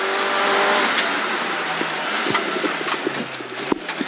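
Mini Cooper rally car's engine running hard, heard from inside the cabin. It is loudest about a second in and eases slightly after, with a sharp click near the end.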